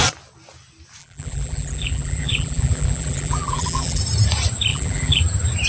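Outdoor ambience: a steady low wind rumble and a steady high thin whine, with a few short bird chirps. A brief rustling noise at the start is followed by about a second of dead silence.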